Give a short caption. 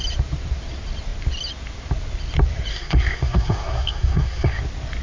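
Choppy water lapping and slapping against the hull of a small craft, with frequent short knocks over a low rumble.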